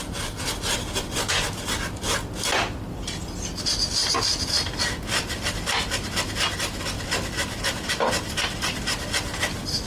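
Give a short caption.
Short, irregular rubbing and scratching strokes as a cloth and a small bristle brush scrub the plastic paper path inside an Epson L4260 inkjet printer's duplex opening, cleaning out dust and paper debris.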